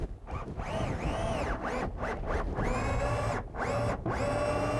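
Cordless drill-driver driving screws into the wooden stair stringer in several short runs, its motor whine rising and falling with each pull of the trigger.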